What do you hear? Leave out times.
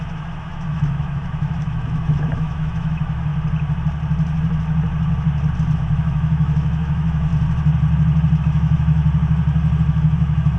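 Semi truck's diesel engine running under way, heard inside the cab: a steady low drone with the hum of road noise.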